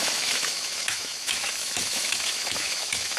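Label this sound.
machete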